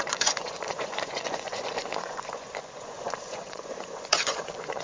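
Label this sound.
boiling soup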